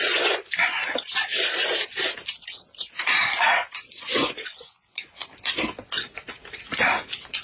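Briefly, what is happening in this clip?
Close-up eating sounds: slurping and chewing of kiwi fruit and a spooned drink.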